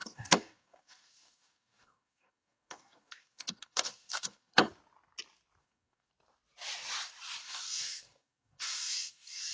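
Someone working at the frozen-shut doors of a Kia Spectra: rapid clicks and knocks of the handle and door, one loud thump about four and a half seconds in, then two scraping rubs of about a second and a half to two seconds each. The doors are iced shut in hard frost.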